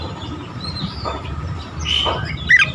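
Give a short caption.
Oriental magpie-robin (kacer) singing.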